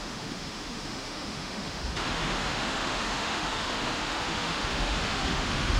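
Steady rushing noise of wind and water at a shore on a camcorder microphone. It jumps abruptly louder about two seconds in, and low wind buffeting thumps against the microphone near the end.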